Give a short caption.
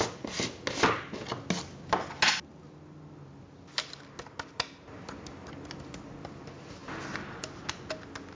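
Bicycle frame, fork and headset parts being handled, fitted and set down on a workbench: scattered metallic clinks, knocks and light rattles at irregular intervals, with softer handling noise between them.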